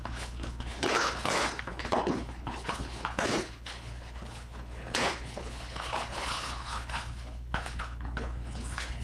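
A package being opened by hand: irregular rustling, crinkling and tearing of packaging, with a few sharper knocks and crackles as it is handled.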